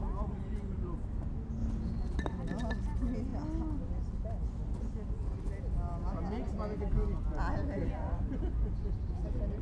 project: klang raum garten/ sound in public spaces - in & outdoor nearfield recordings
May 2008